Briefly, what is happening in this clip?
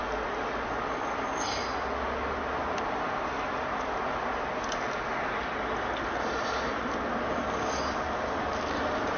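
Steady background hiss and hum, with a few faint, scattered clicks from a thin wire lead being worked into a circuit board's connector.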